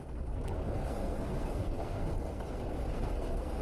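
Steady wind rush on the microphone over the running engine of a Hero XPulse motorcycle being ridden.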